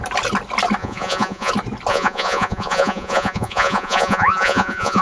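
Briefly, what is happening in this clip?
Kangal mother dog lapping liquid food from a bowl in quick wet laps.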